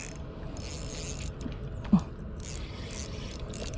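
Fishing reel's mechanism ticking and whirring in repeated spells as line is wound in against a hooked fish.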